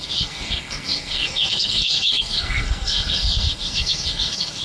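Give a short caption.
Small birds chirping in quick, scattered calls.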